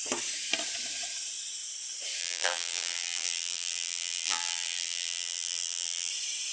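Minced chicken sizzling steadily in hot oil in a frying pan, with a few sharp clicks and scrapes of a spoon against the bowl and pan as the mince is scraped in and stirred.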